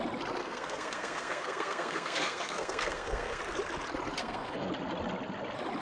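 Stream water running steadily through a metal gold-prospecting sluice box, splashing over its ridged riffle mat.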